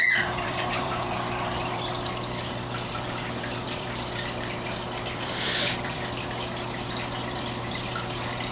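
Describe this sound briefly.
Steady hum and soft water trickle of the running aquarium filter.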